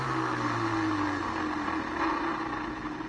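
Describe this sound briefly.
Ninja Chef blender chopping ginger root.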